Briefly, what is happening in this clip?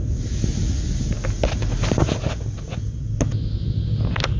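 Steady low hum from running computer equipment, with scattered sharp clicks.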